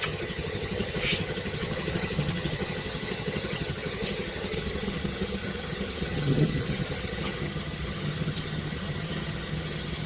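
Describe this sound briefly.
Irregular scraping and clattering strokes of hand work on a small steel part at a bench vise.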